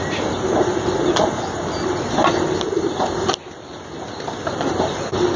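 A dove cooing, with a short-handled hoe chopping into soil a few times, one strike louder than the rest.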